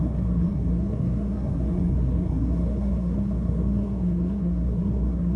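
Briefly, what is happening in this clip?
A fishing boat's engine running steadily at cruising speed under way, a constant, unchanging drone.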